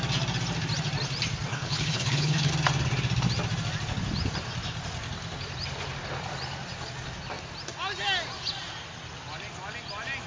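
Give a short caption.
Voices of cricketers calling and shouting across an open ground in several short spells, over a steady low rumble.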